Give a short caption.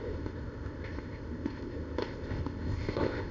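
Tennis balls struck by rackets and bouncing on clay, heard as sharp pops at irregular intervals, with faint voices of players in the background.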